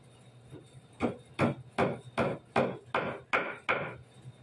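A run of about eight knocks of a hand tool striking wood, two or three a second, starting a little over half a second in.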